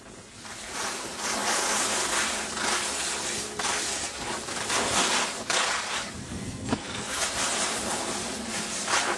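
Wind rushing over the microphone of a camera carried by a skier on the way downhill, with the hiss of skis on packed snow, swelling and easing in surges.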